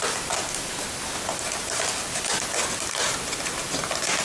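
Metallised paper being folded and creased by hand: scattered small crinkles and ticks, with a few sharper ones about halfway through and near the end.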